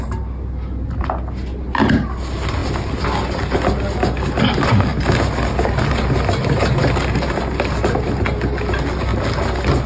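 A knock about one and a half seconds in, then a hand-cranked chilli cutter turning steadily. Its blades chop a fresh load of whole hot peppers with a continuous run of small clicks and rattles.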